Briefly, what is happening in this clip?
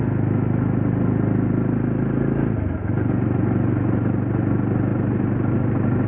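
Yezdi Roadster's single-cylinder engine running under way, heard from the rider's seat. The engine note shifts in pitch a few times as the speed changes.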